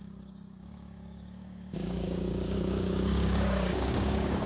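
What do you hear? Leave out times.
Suzuki DR200's single-cylinder engine running as the bike rides along the trail, its note rising and falling with the throttle.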